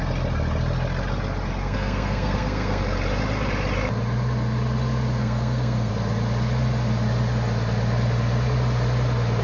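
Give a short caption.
Heavy truck engine running continuously, its engine speed shifting up and down between steady levels several times.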